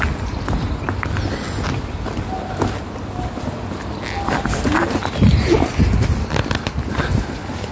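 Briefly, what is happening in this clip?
Footsteps on a tarmac path, with scattered clicks, rustles and a low rumble of handling noise.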